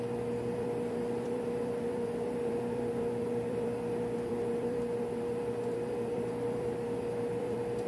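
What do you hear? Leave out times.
Steady drone of running refrigeration plant machinery on board a ship, a constant even hum with one strong mid-pitched tone over lower ones.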